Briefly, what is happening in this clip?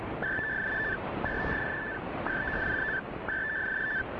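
Shortwave radio reception of Radio National of the Sahrawi Arab Democratic Republic.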